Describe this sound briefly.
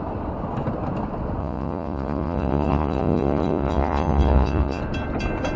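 A ride-on miniature train's cars rumbling and rattling as they roll along the track.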